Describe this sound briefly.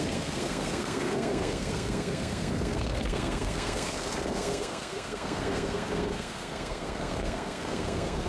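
Wind buffeting the microphone: a steady rushing noise with an uneven low rumble that swells and eases.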